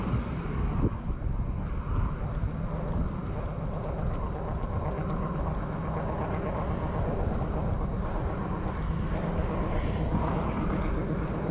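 Steady low rumble of road traffic and wind on the microphone, with faint light clicks scattered throughout.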